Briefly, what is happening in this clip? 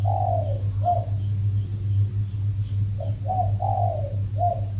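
A dove cooing.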